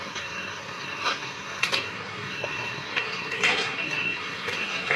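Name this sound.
metal lids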